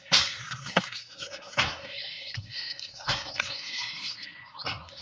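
Sheet of paper being handled and folded, giving sharp crackles and taps several times, over the steady chirping of small birds.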